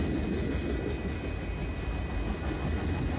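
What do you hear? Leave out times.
Freight train of autorack cars rolling past close by: a steady rumble of steel wheels on the rails with a dense, rapid clicking and clatter from the wheels and cars.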